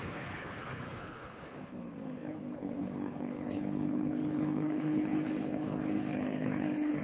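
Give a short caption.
Rolls-Royce Trent 700 jet engines of an Airbus A330-300 running as it rolls out and taxis after landing, a steady rushing noise.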